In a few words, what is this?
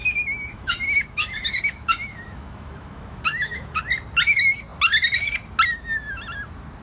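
dog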